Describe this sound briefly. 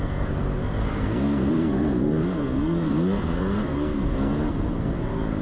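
Dirt bike engine revving up and backing off over and over, its pitch climbing and dropping many times, heard from on the bike while riding.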